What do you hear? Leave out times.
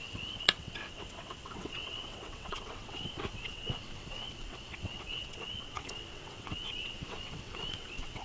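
A night chorus of frogs.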